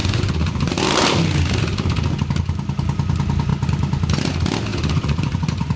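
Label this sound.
motorcycle engine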